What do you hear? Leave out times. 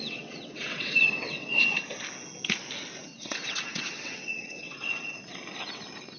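Chickens calling, many short high peeps and clucks repeating, over a steady high-pitched hum.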